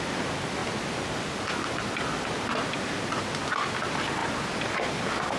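A picture book's page being turned by hand: a scatter of soft paper clicks and crinkles over a few seconds, the sharpest a little past the middle.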